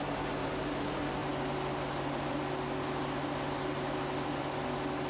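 Diesel engine of a DB class 601 TEE power car running steadily, heard close up in its engine compartment: a loud, even drone with a steady low hum.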